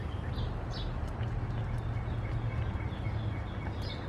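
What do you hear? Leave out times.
Chickens calling.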